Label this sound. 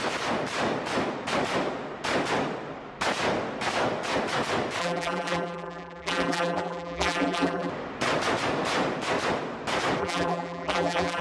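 gunfire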